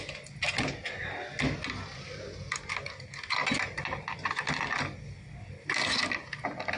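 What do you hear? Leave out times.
Irregular clicks, taps and small knocks of hands and a screwdriver working on a TV main board.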